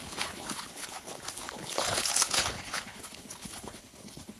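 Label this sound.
packaging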